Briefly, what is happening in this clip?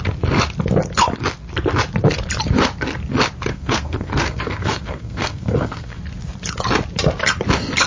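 Close-miked biting and chewing of a peeled whole lemon.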